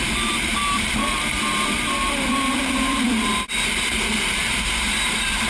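Glider's audio variometer giving a series of short, evenly spaced beeps for a few seconds, over a steady rush of airflow in the cockpit.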